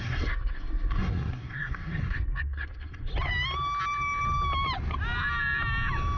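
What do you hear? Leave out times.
Two riders screaming and laughing as a reverse-bungee slingshot ride flings them through the air, with several long, high screams. Rushing wind rumbles on the ride-mounted camera's microphone underneath.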